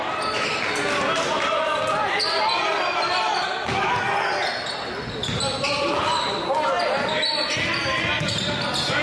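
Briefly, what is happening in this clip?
Voices of players and spectators chattering and calling out across a gym, with a basketball bouncing on the hardwood court.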